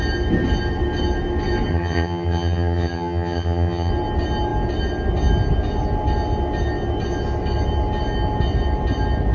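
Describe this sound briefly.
CN diesel locomotive running at low speed with a train of tank cars.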